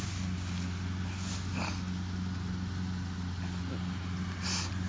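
Engine of a combine harvester running steadily with a low hum. Three short rustles break in, about one and a half seconds in, near two seconds in and near the end.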